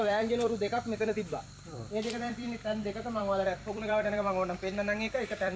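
A man talking continuously in an explanatory tone; only speech is heard.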